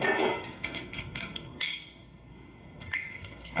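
Dishes knocking and clinking as they are handled: a cluster of clatters in the first second and a half, a sharp clink just before two seconds, and another about three seconds in.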